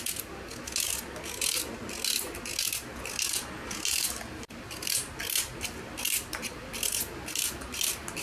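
A knife slicing a raw carrot into rounds while it is held in the hand, each cut a crisp snap, about two to three cuts a second at an uneven pace.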